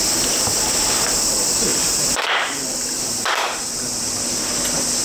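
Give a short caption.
Ritual handclaps of Shinto shrine worship.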